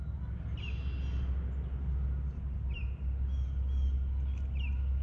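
A bird calling repeatedly, every second or two, each call a few short high notes and a short sliding note, over a steady low rumble that is the loudest sound.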